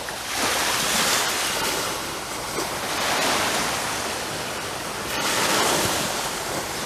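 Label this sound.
sea waves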